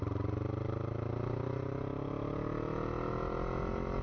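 Yamaha MT-03's parallel-twin engine pulling steadily in gear, its pitch rising slowly as the bike gathers speed.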